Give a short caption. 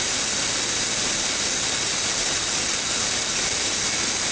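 Small electric motor and plastic gears of an RC toy car whirring steadily as its wheels spin on Lego Technic rollers.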